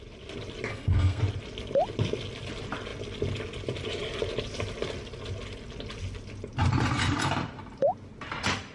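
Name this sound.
range hood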